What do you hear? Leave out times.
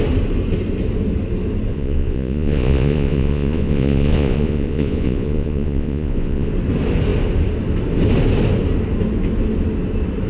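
Freight train of autorack cars rolling steadily past: a constant rumble of steel wheels on rail.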